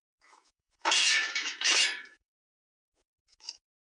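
Two metallic clinks with a short ring after each, the first about a second in and the second just under a second later, from ceiling fan parts being handled during assembly.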